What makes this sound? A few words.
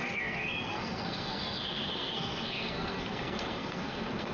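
ambience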